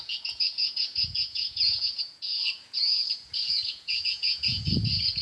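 Swiftlet calls: rapid, high twittering chirps in a continuous stream, with two brief low rumbles, one about a second in and one near the end.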